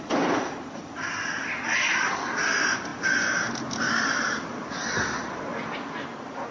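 Crow cawing, about six calls in a row. A loud sudden rasping noise comes just before the calls, a second or so in.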